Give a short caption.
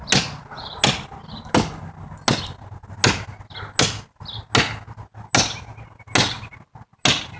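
Axe chopping into wood.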